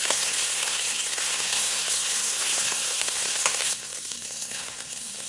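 Shrimp sizzling in hot oil in a wok as they cook, a steady high hiss, with a few light clicks of a wooden spatula stirring them. The sizzle eases a little about four seconds in.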